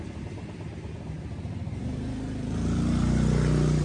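A motor vehicle engine passing close by over a low background rumble. It grows louder from about two seconds in and is loudest near the end.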